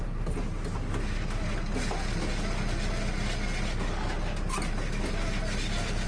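Crab boat's engine running steadily, with a few sharp clanks from wire crab pots being handled at the rail.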